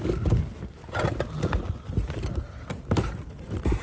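Hands rummaging through a cardboard box of household items, with a steady run of irregular rustles and small knocks as things are shifted around.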